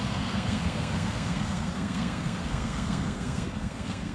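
Widebody jet airliner's engines running at taxi power as it rolls past close by, a steady low-heavy noise.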